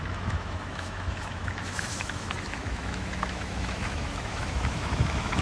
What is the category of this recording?
Sound effects > Vehicles